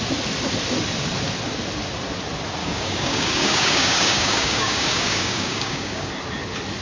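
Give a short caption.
Steady rushing noise of a moving train heard at an open window.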